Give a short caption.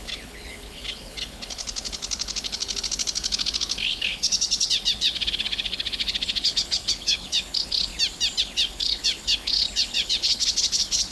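Eurasian reed warbler singing: a rapid chattering stream of short repeated notes.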